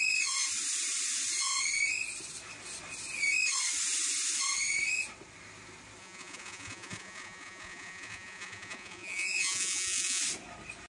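High-pitched squeal with a hiss from the clutch release (throwout) bearing of a 2007 Jeep Wrangler Unlimited with the NSG370 six-speed manual, coming in three spells of one to two seconds, the pitch wavering, as the clutch pedal is worked. It is the noise of a worn release bearing. The sound cuts off suddenly near the end.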